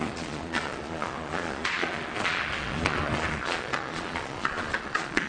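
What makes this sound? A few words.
footsteps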